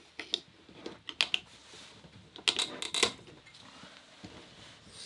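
Clicks and knocks of tools and a heavy battery cable being handled on a wooden tabletop while a cable is fitted to an inverter terminal. There are scattered sharp clicks in the first second and a half, and the loudest cluster comes about three seconds in.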